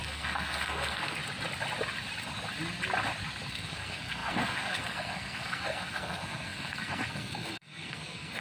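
Muddy water sloshing and splashing as a pair of water buffalo drag a wooden harrow through a flooded rice paddy, with scattered small splashes.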